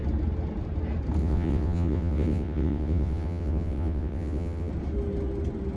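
Yurikamome rubber-tyred automated guideway train running, heard from inside the carriage as a steady low rumble. It cuts off just before the end.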